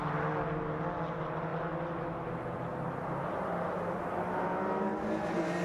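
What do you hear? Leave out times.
Exhaust and engine sound of several sports cars driven hard through a circuit corner one after another. The cars overlap, and their engine notes fall and rise again and again as each slows and accelerates away.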